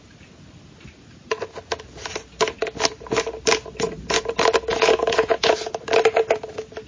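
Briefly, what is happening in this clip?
Hollow white plastic drain-trap parts being handled and screwed together: a series of sharp clicks and knocks with a short hollow ring.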